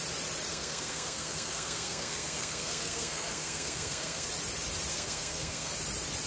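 Heavy rain pouring down in a steady, dense hiss, with a low steady hum beneath it.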